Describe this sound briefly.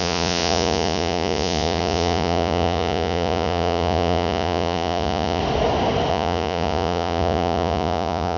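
E7 series Shinkansen train accelerating away from the platform.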